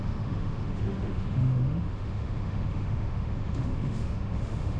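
Inclined elevator cabin running, with a steady low hum and rumble from its drive.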